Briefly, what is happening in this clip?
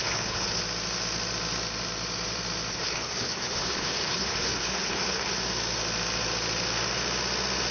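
Caterpillar 3054 naturally aspirated four-cylinder diesel engine in a portable air compressor, running steadily, with a steady high-pitched whine over it.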